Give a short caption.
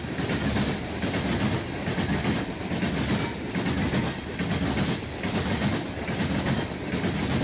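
Freight train of tank cars rolling past, the wheels clacking over rail joints in a steady, rhythmic clickety-clack.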